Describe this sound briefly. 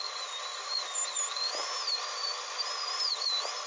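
Handheld rotary tool with a small sanding drum running at high speed against steel vise parts, its whine wavering in pitch as the bit is pressed on and eased off the metal.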